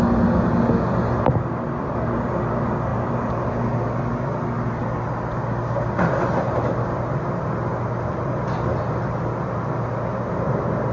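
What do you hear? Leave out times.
Siemens S70 light rail car coming to a stop and standing at a station with its doors open, its equipment giving a steady low hum.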